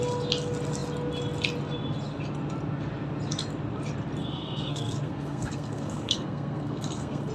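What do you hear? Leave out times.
Wet, sticky clicks and squelches of a hand mixing rice with curry on a steel plate and of mouth-eating, scattered irregularly over a steady low background hum.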